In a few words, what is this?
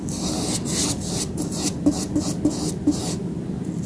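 paintbrush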